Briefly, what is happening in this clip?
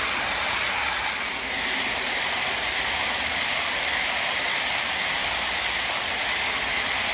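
HO scale model trains running on sectional track.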